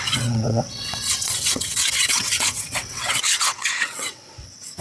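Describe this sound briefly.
Big knife sawing through a whole streaked Spanish mackerel to cut it into steaks.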